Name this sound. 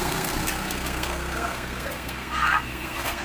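background noise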